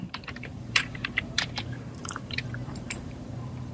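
Computer keyboard keys clicking, irregular scattered keystrokes over a low steady hum.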